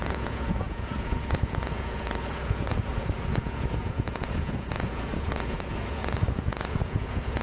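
Outdoor noise dominated by wind buffeting the microphone: a steady low rumble broken by many irregular sharp crackles, with a faint steady whine underneath.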